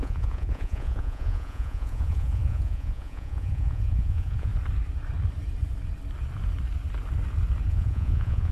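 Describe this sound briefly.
Wind buffeting the microphone of a mountain bike rider's camera during a fast descent, a heavy unsteady rumble, with scattered clicks and rattles from the bike running over the trail.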